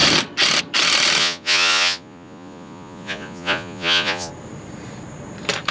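Ratchet wrench clicking in four quick strokes, then scattered metal clicks and taps. It is loosening the clamp bolts on the old rear air-spring bracket of an RV's leaf-spring suspension.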